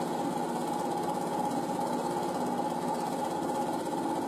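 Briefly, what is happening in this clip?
Home-movie film projector running steadily: a mechanical whirr with several fixed tones and a fast, even rattle from the film transport.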